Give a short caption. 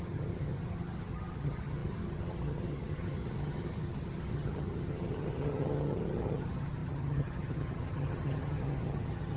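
An engine running steadily with a low hum.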